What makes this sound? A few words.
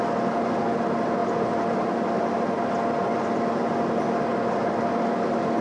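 milling machine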